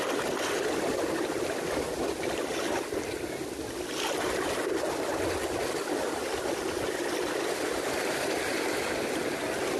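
Sea water washing and lapping against shore rocks, a steady low wash without a beat.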